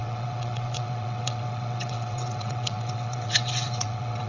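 Steady buzz of an air cleaner, with light clicks and a short scratchy rasp about three and a half seconds in as a fingernail picks at the end of a washi tape roll.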